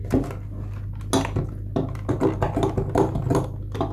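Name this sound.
mixing bowl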